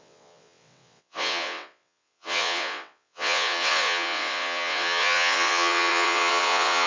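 Cordless drill cutting a 1.5-inch hole through the plastic wall of a wastebasket: two short bursts of the drill, then a continuous cut from about halfway in, its whine wavering up and down as it bites.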